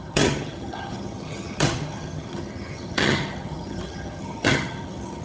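Sharp thuds at a steady slow pace, one about every second and a half, each with a short ringing echo, over a faint low hum.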